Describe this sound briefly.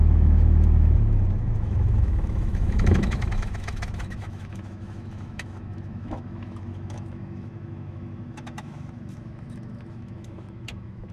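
Cessna 172 Skyhawk's piston engine idling, heard inside the cabin as a steady low drone.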